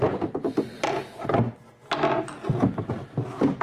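Wooden handling noise from a walnut machinist's tool chest: irregular knocks, clicks and rubbing as the chest and its door or drawers are shifted and bumped.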